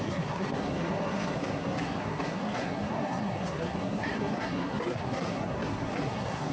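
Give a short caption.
Union Pacific freight cars rolling past at track side: steel wheels clicking over rail joints in a continuous clatter, with the rumble and rattle of the empty cars.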